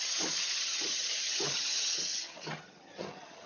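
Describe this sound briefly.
CK124 steam locomotive, a C12-class tank engine, starting a train: a loud steady hiss of steam from the open cylinder cocks.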